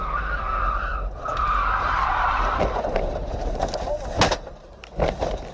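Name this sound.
car crash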